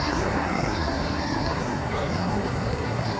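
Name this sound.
bird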